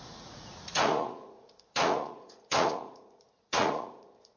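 Four pistol shots fired in quick succession, each a sharp crack followed by a long metallic ringing tail. The first comes about a second in and the rest follow at intervals of roughly a second or less.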